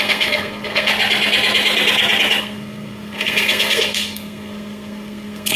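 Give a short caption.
Hand saw cutting through a wooden boat gunwale in five short bursts of quick strokes with pauses between.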